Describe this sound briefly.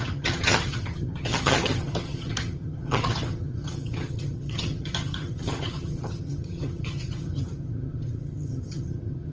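Thin plastic bags crinkling and rustling in irregular short bursts as they are handled and pulled open, over a steady low hum.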